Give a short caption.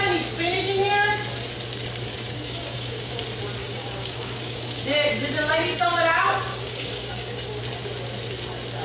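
Food sizzling steadily in a frying pan on the stove.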